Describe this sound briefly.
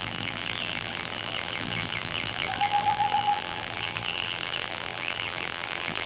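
Owl hooting.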